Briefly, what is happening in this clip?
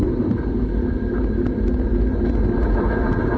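Steady low rumble of a moving train heard from on board, wheels running on the track.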